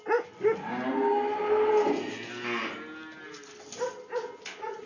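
Jersey cow mooing: one long call of about two seconds that wavers in pitch, with shorter calls before and after it.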